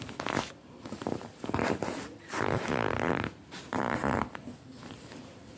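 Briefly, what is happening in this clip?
Shiny quilted down puffer jacket with a plastic-like shell rustling and crinkling as a hand rubs and presses it. It comes as irregular swishes.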